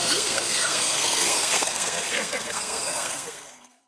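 People talking and laughing over the running of an R/C monster truck on grass, the whole sound fading out near the end.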